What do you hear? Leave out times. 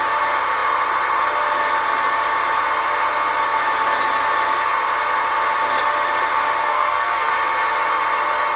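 Record CL1 wood lathe running steadily with a constant motor whine, while a roughing gouge cuts a spinning teak blank, a continuous shaving hiss as the blank is roughed down smooth.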